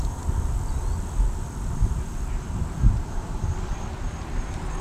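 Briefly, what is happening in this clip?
Insects chirping in a steady, even high pulse, with wind buffeting the microphone in low gusts.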